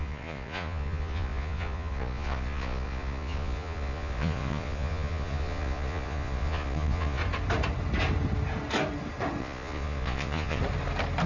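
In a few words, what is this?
garbage truck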